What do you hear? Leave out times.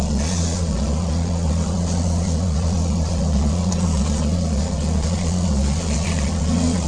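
A motor vehicle's engine idling steadily as a low hum.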